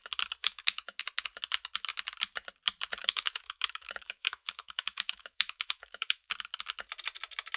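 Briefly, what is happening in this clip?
Steady, fast typing on a Keychron K8 tenkeyless mechanical keyboard with linear switches, a dense run of key clacks. One stretch is on Everglide Aqua King V3 switches with clipped, lubed stabilizers and no silicone dampening. Another is on the stock Gateron Red switches with no mods.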